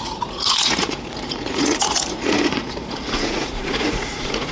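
Barbecue Pringles potato crisps crunching as two people bite and chew them: a few sharp crunches in the first couple of seconds, then quieter chewing.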